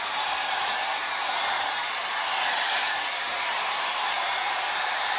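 Havells HD3181 1600 W hair dryer blowing steadily at full speed with the cool shot button pressed. It is switched off and winds down near the end.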